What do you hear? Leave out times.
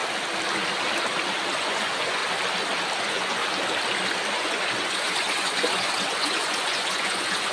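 Shallow rocky river running over stones.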